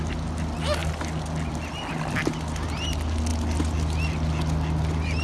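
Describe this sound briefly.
A flock of waterfowl calling at close range.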